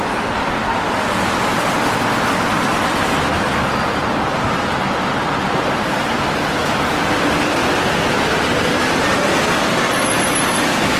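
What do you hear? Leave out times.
City street traffic noise, with one vehicle passing close.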